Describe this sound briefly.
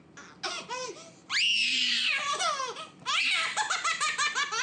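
A baby belly-laughing in repeated fits, each a run of quick breathy pulses.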